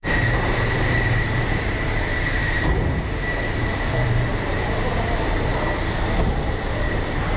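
Loud, steady mechanical rumble with a thin, steady high-pitched whine over it; the sound cuts out completely for a moment just after the start.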